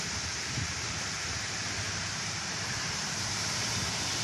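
Steady hiss of heavy rain with a low, uneven rumble underneath, like wind on the microphone.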